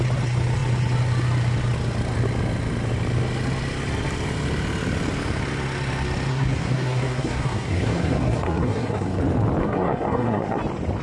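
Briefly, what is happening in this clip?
ATV (quad bike) engine running at a steady pitch while riding, under a heavy rushing noise of wind on the microphone.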